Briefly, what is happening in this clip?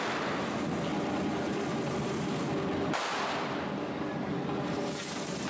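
Correfoc pyrotechnics: a dense, continuous crackle and banging of firecrackers.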